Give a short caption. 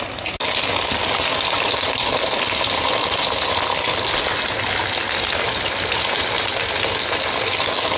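Whole fish frying in oil in a pan with garlic and bay leaves.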